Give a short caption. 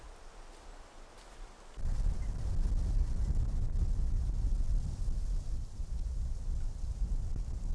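Wind buffeting the microphone, a low rumble that gusts and eases.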